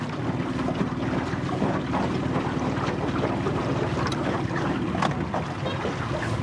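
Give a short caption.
Small boat's outboard motor running steadily at low speed, a constant low hum, with wind buffeting the microphone.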